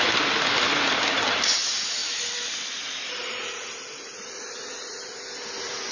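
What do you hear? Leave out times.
A 45 mm gauge live-steam locomotive hissing steam as it runs past, with a train of cars rolling on the track.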